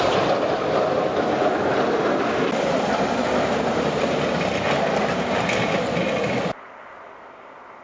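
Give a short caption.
Heavy dump truck with a front snowplow passing close by.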